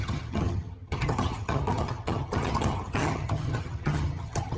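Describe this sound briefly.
Dancers' shoes tapping and stamping in a group on a plastic floor sheet.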